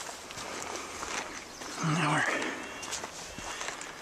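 Footsteps of a person walking on a dirt forest trail, faint scattered scuffs and ticks.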